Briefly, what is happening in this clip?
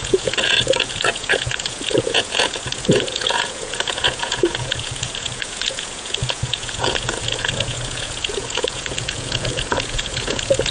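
Underwater sound picked up by a camera in a waterproof housing during a night dive.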